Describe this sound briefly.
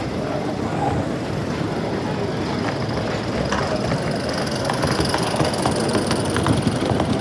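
Model narrow gauge train rolling past.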